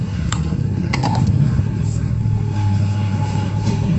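A few light metallic clicks as the Ford 8N governor's gear and weight assembly is fitted into its housing by hand, over a steady low hum.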